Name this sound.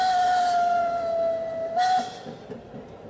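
steam whistle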